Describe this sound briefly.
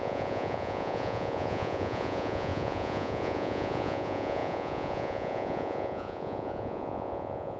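Freight train of covered sliding-wall wagons rolling past, a steady noise of steel wheels on the rails.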